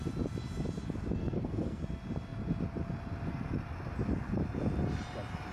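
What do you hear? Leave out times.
A radio-controlled model airplane flying overhead, its motor a faint, steady distant whine. Irregular low rumbling gusts of noise come and go over it.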